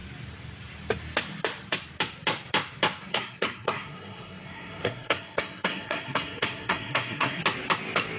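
Hammer driving nails through a plywood side panel into a wooden boat frame: quick, even strikes about three or four a second, with a short break around the middle.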